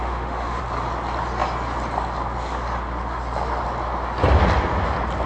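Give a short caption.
Ice hockey play heard from the goal: skate blades scraping the ice, with scattered sharp clacks of sticks and puck over a steady low hum in the rink.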